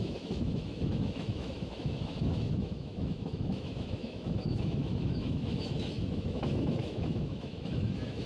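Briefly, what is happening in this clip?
Pallavan Superfast Express passenger coach running along the line, heard from its open door: a loud, steady rumble of wheels on the rails with irregular clatter over the track.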